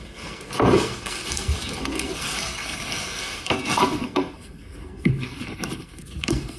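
A glass of cappuccino set down on a kitchen countertop with a sharp knock about half a second in, followed by several softer knocks and clatters of things being handled on the counter, with one sharper knock near the end.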